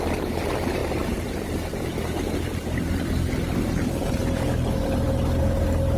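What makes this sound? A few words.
outboard motor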